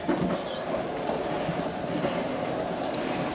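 Hydraulic slide-out room of a fifth-wheel RV retracting: the slide mechanism runs with a steady mechanical noise as the room moves in.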